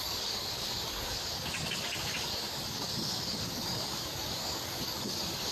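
Steady outdoor background noise, a hiss with a low rumble, with a few short high ticks about two seconds in.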